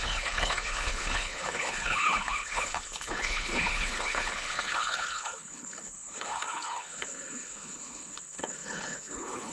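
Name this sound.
frogs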